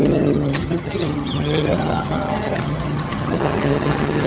CALLE 2 # 10- 36 BARRIO ARRIBA, Mompós, Bolívar, Colombia - Trombón
Un trombonista de la banda del pueblo ensaya en la puerta de su casa.
30 April 2022